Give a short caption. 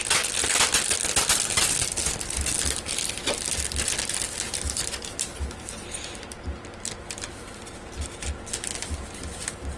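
Figure packaging being handled and unwrapped.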